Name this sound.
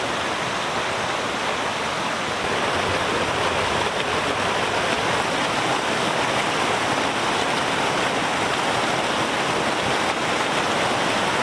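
stream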